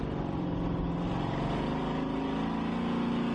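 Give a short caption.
A 560-horsepower modified Jeep YJ race truck's engine running hard through Dynomax race bullet mufflers, heard on board, its pitch rising and falling again and again as the throttle opens and lifts.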